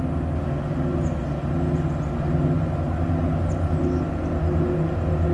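Distant ship's engine on the river, a low steady drone with a faint thin whine above it. A few short, faint high bird chirps come over it.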